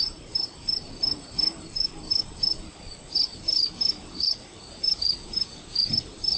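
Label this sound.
insects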